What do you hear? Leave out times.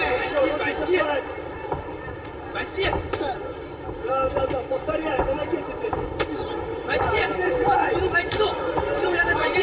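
Men's voices calling out over arena crowd noise during a kickboxing bout, with a few sharp thuds of punches and kicks landing.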